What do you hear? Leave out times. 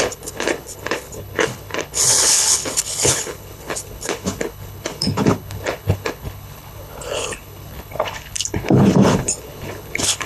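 Dry Novy Oskol chalk being chewed.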